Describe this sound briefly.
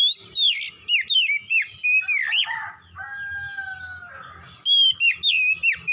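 Male oriental magpie-robin (kacer) singing.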